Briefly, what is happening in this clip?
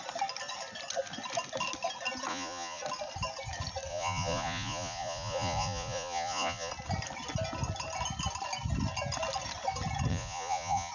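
Grazing flock of sheep and goats, their neck bells clinking and ringing continuously in many overlapping tones, with occasional bleats.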